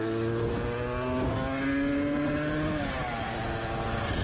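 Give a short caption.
Small 50cc moped engines running under way, heard from the rider's own machine. The engine pitch climbs and falls again and again as the throttle opens and closes and the gears change, with wind on the microphone.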